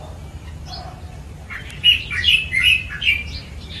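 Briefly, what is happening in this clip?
Small birds chirping in a few short bursts of quick high chirps, over a steady low background hum.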